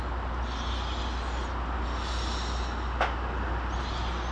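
Steady outdoor background noise with a low rumble, and one light click about three seconds in.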